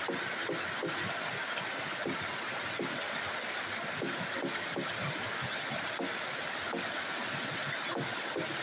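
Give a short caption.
Steady rush of a small stream running over rocks.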